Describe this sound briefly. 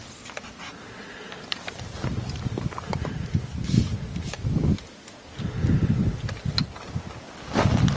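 Footsteps on dry, rocky ground and brush scraping against clothing, with scattered clicks and knocks of gear being handled.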